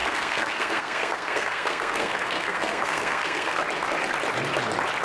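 Audience applauding, a steady dense clapping at the close of a lecture.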